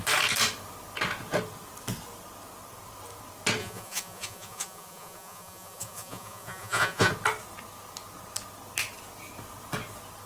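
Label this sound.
plastic toy pieces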